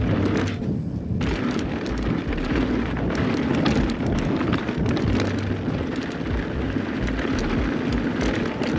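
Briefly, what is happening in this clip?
Mountain bike riding over a rough, loose dirt trail: a steady crunch of tyres on gravel, with many sharp rattles and knocks from the bike as it hits bumps.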